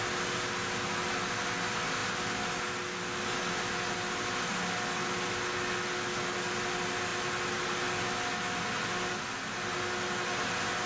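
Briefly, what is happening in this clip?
CNC machining-centre spindle running while a multi-flute end mill rough-cuts a hardened STAVAX tool-steel block in Z-level passes. It is a steady machining noise with a few constant whining tones over it.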